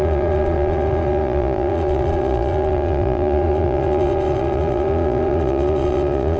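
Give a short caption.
Airbus A350's Rolls-Royce Trent XWB turbofan at takeoff thrust, heard inside the cabin: a steady whine of several fan tones over a deep rumble during the takeoff roll.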